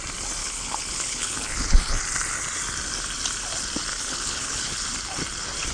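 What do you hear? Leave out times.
Pork tenderloin frying in a pan, its fat rendering: a steady high sizzle with scattered pops, and a couple of low thumps.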